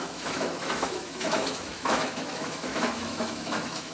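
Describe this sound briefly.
Cumberland 12" x 16" plastic granulator with a 7.5 HP motor, running and grinding pieces of plastic sheet. Its steady machine hum sits under a continuous, irregular clatter of cracking and knocking as the plastic is chopped.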